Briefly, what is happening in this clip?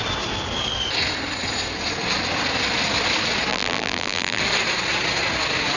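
Jet engine noise from a Beriev Be-200 amphibious firefighting aircraft flying low, its twin turbofans running loud and steady.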